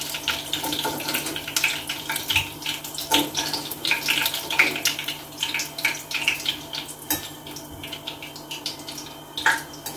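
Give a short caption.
Hot oil sizzling in a frying pan on a gas stove, with scattered clinks and scrapes of a metal spoon against the pan as the pieces are turned.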